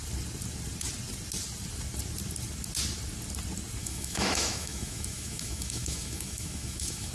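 Wood fire in a fireplace crackling over a low steady rumble, with a few scattered sharp pops and one loud snap a little past halfway.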